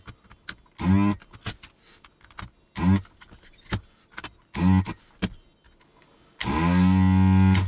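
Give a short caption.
Pro'sKit SS-331H desoldering gun's vacuum pump buzzing in four short pulses.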